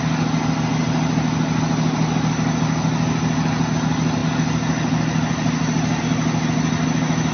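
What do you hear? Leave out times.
Catamaran's engine running at a steady speed with an even low hum.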